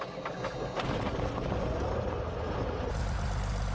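Single-engine light airplane's piston engine starting: it fires unevenly at first, catches about a second in and runs on, then settles into a steady, deeper idle with the propeller turning near the end.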